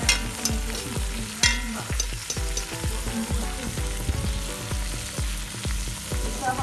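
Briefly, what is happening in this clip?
Vegetables sizzling as they sauté in margarine in a metal pot, with a fork stirring them and now and then clicking against the pot.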